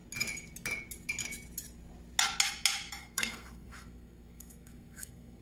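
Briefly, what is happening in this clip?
Two metal spoons scraping and clinking against each other and a cast-iron skillet as creamed spinach is scooped and shaped, with the odd tap on a porcelain plate.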